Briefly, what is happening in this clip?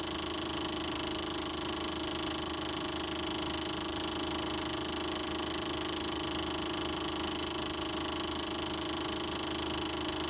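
Steady, unchanging mechanical hum and hiss with several constant tones and no separate events: the background noise of a silent Super 8 film transfer, with nothing tied to the picture.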